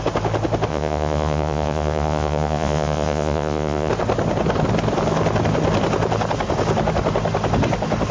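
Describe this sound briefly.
Military turbine helicopter running close by: a steady low engine and rotor drone.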